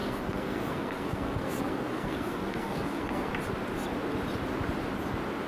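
Chalk writing on a chalkboard: faint scratching with scattered light taps of the chalk against the board, over a low steady room hum.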